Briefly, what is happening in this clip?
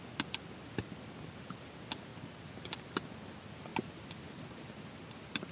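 Wood fire crackling in a small metal tent stove: scattered sharp pops and clicks, a dozen or so, irregularly spaced over a faint steady hiss.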